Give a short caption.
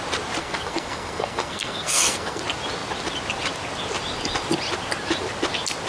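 A person eating from a bowl with chopsticks.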